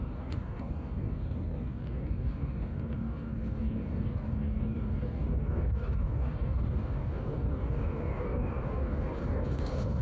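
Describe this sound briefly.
Wind rumbling and buffeting on the microphone.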